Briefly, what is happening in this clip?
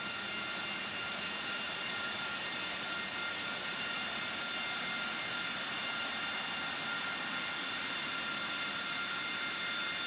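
Jet engine of a taxiing AV-8B Harrier II, a Pegasus turbofan, giving a steady high whine over a loud rush.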